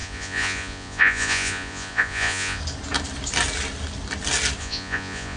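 A small kitchen knife slicing fresh parsley on a plastic cutting board: soft, irregular cuts with a few sharper taps of the blade on the board, the sharpest about a second in.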